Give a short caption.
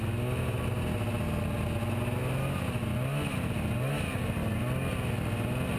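Arctic Cat Jag Deluxe 440 snowmobile's two-stroke engine running, its pitch rising and falling again and again with the throttle.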